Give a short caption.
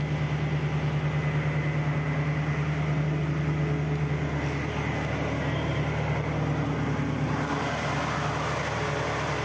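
Caterpillar diesel engine of a generator set running at a steady speed.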